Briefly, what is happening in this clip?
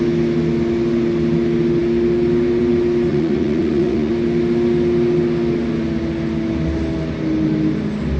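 Engines running steadily.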